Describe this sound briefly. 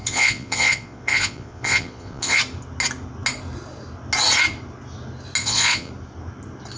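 Metal spoon scraping and clinking against a stone mortar (cobek), collecting the last of the sambal.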